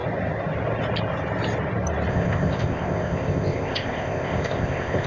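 Steady low background rumble, with scattered short wet clicks of chewing and lip smacking from people eating rice and chicken curry by hand.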